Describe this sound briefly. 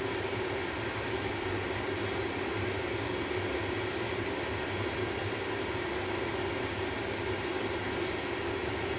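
Gas-fired forge burners running with a steady rushing rumble that does not change.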